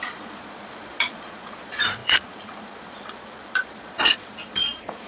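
Scattered metal clicks and clinks of a wrench on the nuts and washers of concrete sleeve anchors and the steel base plate they hold down, the nuts being tightened to wedge the anchor sleeves in their holes. The clicks come one or two at a time, the loudest near the middle, and one near the end rings briefly like struck steel.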